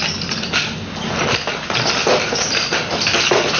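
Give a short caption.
Nunchaku being swung and flipped in a run of quick, irregular swishes, with sharper slaps as the sticks are caught in the hand.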